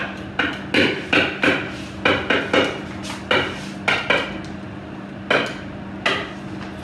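About fifteen sharp, irregular taps and clinks against an interactive whiteboard as its on-screen buttons and tool strip are pressed, each with a brief ringing tail. They thin out and stop after about six and a half seconds.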